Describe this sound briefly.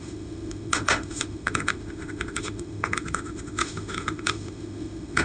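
Eyeshadow being scraped out of a plastic palette with a small tool and knocked loose.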